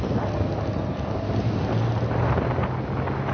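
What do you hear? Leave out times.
Motorcycle engine running at a steady cruising speed, its low hum under heavy wind rushing over the microphone.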